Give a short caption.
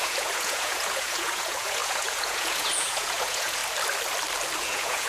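Shallow forest stream flowing with a steady rush of water.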